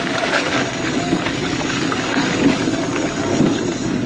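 A scooter rolling along a dirt trail strewn with dry leaves: steady rolling and crunching noise from the tyres, with a couple of short knocks from bumps in the path.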